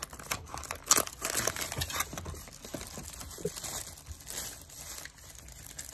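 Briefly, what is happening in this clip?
Rustling and crinkling of packaging as a small cardboard box is opened and a charger base is pulled out of its plastic wrapping bag. The sound comes in irregular handling rustles and scrapes, with a few sharper snaps.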